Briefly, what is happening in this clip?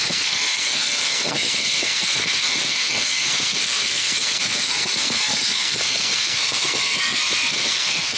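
Wood lathe spinning a workpiece while a turning tool cuts it: a steady high hiss of shavings coming off, with fast fine ticking throughout.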